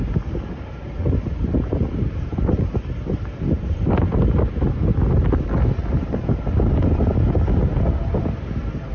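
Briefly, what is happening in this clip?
Heavy wind buffeting the microphone over a V/Line VLocity diesel railcar slowly approaching along the platform.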